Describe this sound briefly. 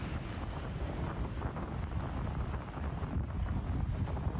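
Strong wind buffeting the microphone in steady gusts, over waves washing against the rock boulders of a seawall.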